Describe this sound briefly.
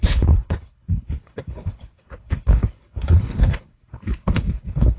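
Close, irregular rubbing, bumping and knocking right against the phone's microphone, in uneven bursts, as wiring is pushed and tucked into the car's rear-seat trim and upholstery by hand.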